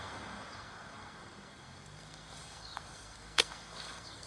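A single sharp plastic click about three and a half seconds in, as a clip-lidded plastic food box is handled, over faint low rustling.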